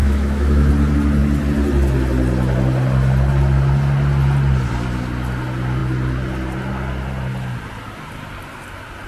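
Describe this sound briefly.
City road traffic: steady tyre and engine noise from passing cars on a wet road.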